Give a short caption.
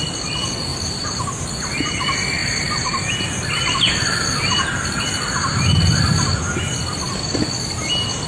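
Forest ambience.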